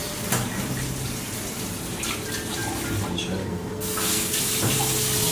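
Kitchen tap running into a stainless steel sink, a steady splashing hiss that grows stronger about four seconds in as the flow is turned up.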